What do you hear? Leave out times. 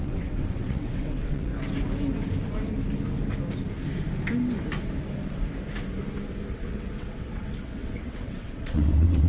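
Passenger train carriage interior.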